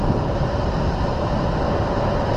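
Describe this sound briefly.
Longboard wheels rolling fast on asphalt with wind rushing over a helmet-mounted camera's microphone.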